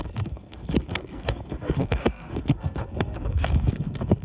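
Irregular knocking, clattering and rubbing close to the microphone: handling noise from a phone or camera knocking about in a kayak while paddling.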